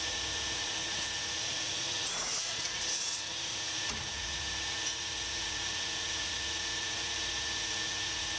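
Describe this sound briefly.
A power machine running steadily.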